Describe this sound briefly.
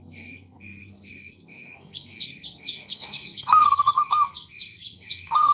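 Zebra dove (perkutut) cooing.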